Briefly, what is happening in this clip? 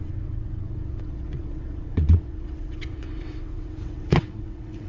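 Clicks and knocks of a screwdriver and small drill parts being handled while connectors are fitted.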